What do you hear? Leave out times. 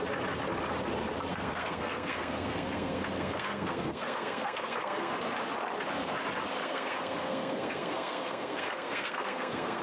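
JCB tracked excavator running under load, its diesel engine and hydraulics working with a steady whine as the bucket moves through rocky soil, with occasional knocks of stone.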